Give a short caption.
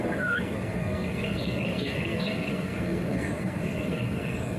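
Eastern gray squirrel scolding an intruder.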